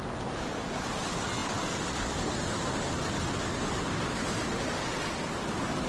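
Sea surf washing and breaking right around a camera held at the water's surface: a steady rushing of water that grows a little louder after about a second.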